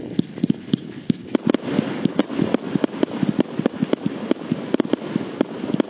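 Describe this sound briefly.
Wolff 'Massive Reload' firework battery, a 144-shot, 25 mm calibre compound cake, firing in rapid succession: a dense stream of launch thumps and bursting shells.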